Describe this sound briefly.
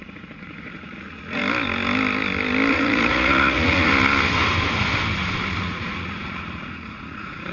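Honda 250 motocross bike engine being ridden hard, revving up and easing off again and again as the throttle opens and closes.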